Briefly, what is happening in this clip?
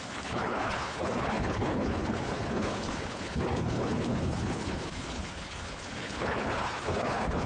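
Heavy rain pouring steadily, with low thunder rumbling underneath.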